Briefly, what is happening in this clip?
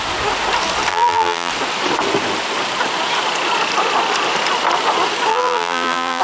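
Chickens giving short arching clucks, about half a dozen spread through, over a steady rushing hiss, with scattered sharp clicks.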